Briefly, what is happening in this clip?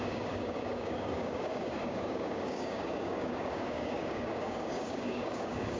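Double-stack intermodal freight train's well cars rolling past on the rails: a loud, steady rumble of wheels on track.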